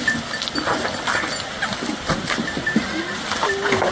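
A long-handled tool scraping and knocking on dirt and straw: a few sharp knocks, the loudest about halfway and near the end. A goat bleats once, briefly, near the end.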